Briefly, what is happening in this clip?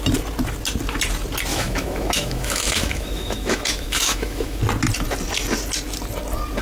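Close-miked eating: crunchy bites and chewing of fried chicken, with many sharp, irregular mouth clicks and crunches.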